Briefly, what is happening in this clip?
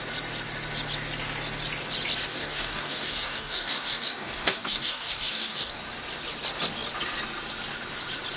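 Insects chirring: a steady, high-pitched trill with fast pulsing that goes on without a break.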